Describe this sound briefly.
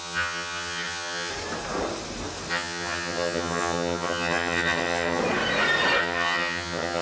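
Narrow-gauge steam locomotive moving off, hissing steam throughout.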